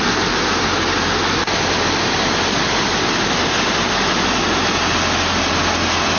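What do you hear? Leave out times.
Small waterfall splashing steadily onto rocks.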